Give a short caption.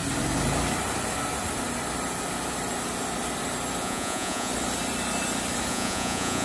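Wood-Mizer portable bandsaw sawmill.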